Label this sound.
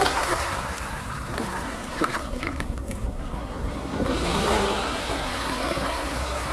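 ocean waves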